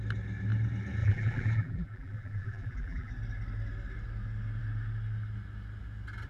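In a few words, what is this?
car engine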